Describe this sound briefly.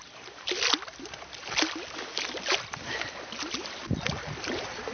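Pond water lapping and splashing in irregular little slaps around a floating, sealed plastic electrofisher case.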